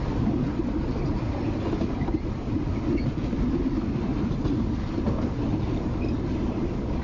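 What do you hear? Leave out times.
Passenger train running along the track, heard from the driver's cab: a steady rumble of wheels on rail with scattered faint clicks.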